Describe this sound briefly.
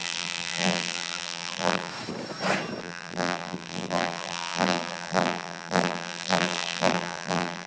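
Steam locomotive pulling a train away from a station: hissing steam and exhaust chuffs that quicken and grow louder as it approaches.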